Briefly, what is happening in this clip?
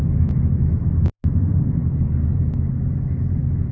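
Car engine and road noise heard inside the moving car, a steady low drone.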